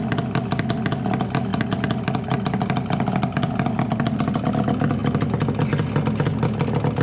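Yamaha Banshee's twin-cylinder two-stroke engine, fitted with aftermarket pipes, running at a steady idle with a fast, choppy beat.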